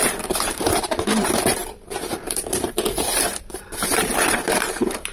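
Clear plastic tape and film on a cardboard doll-box insert crinkling and tearing as it is peeled and pulled away, in an irregular run of crackles and sharp clicks.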